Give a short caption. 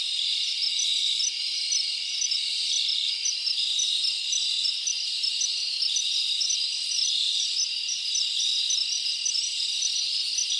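A dense chorus of crickets: a steady high trilling, with a quicker series of short, higher chirps repeating on top through about the first two-thirds.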